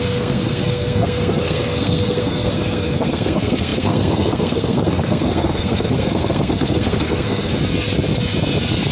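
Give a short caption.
Diesel machinery running steadily: a tracked excavator and a generator set.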